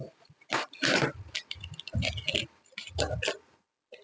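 Hands opening a cardboard shipping carton: irregular scrapes, rustles and clicks of the cardboard flaps and packing tape, with a few fuller knocks about a second apart.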